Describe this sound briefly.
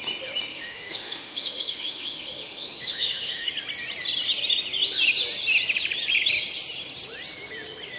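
Many forest birds calling at once, with short overlapping chirps and whistles.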